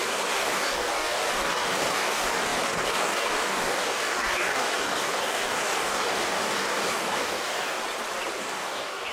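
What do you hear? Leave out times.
Steady rush of the Azusa River, a clear mountain river, flowing at an even level.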